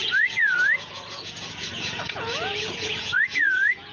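An Alexandrine parakeet whistling the same short phrase twice, about three seconds apart: a quick rising note, then a note that dips and rises again.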